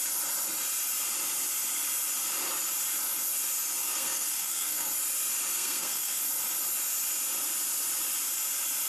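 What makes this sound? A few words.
gas torch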